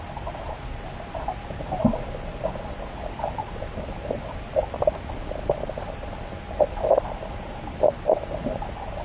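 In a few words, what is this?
underwater clicks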